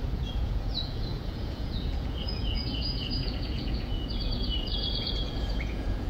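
Forest songbirds calling, with short high chirps and several quick rapid trills, over a steady low rumble.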